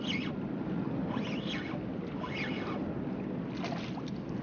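Wind rushing over the microphone beside moving water, with a hooked jack crevalle splashing at the surface in short, sharp strokes about four seconds in.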